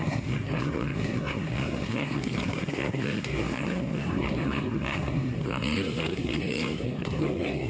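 Motocross bike engines running, heard through a helmet camera's microphone as a steady rumbling noise.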